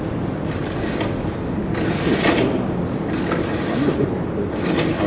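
Camera shutters firing in rapid bursts as several photographers shoot at once; about three bursts of clicking, each under a second, from about one and a half seconds in.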